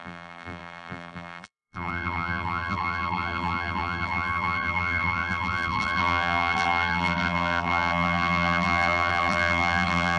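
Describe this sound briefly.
Emergency sirens from responding fire apparatus: a fast-cycling yelp alongside slower rising-and-falling wails, getting louder as they approach.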